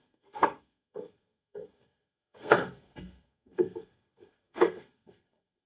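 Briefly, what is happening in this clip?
Metal tubes being pushed into drilled holes in wooden wall uprights.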